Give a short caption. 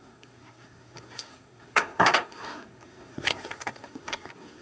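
Light knocks and clatter of things being handled and set down, in two short clusters.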